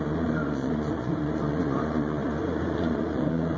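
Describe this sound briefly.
Snowcat grooming machine's diesel engine running steadily under load, a constant low drone.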